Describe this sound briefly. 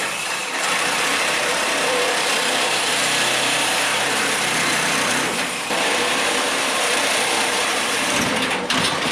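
Corded reciprocating saw with a metal-cutting blade sawing through the steel tube bars of an IBC tote cage.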